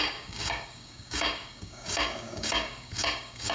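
Kitchen knife chopping an onion on a wooden cutting board: about eight sharp chops at an even pace, roughly one every half second or so.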